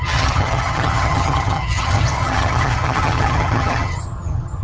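Panda Hobby Tetra K1 1/18-scale RC crawler driving up a steep, wet, slippery incline: its small 180 brushed motor and gears run under throttle while the tyres scrabble on gravel and leaves, and the driving noise stops about four seconds in. A steady low rumble sits underneath.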